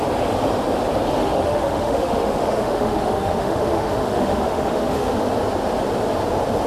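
Steady rush of a fast-flowing stream cascading over boulders close by.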